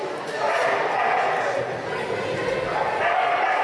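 A dog barking several times as it runs an agility course, with the handler's voice calling commands over it.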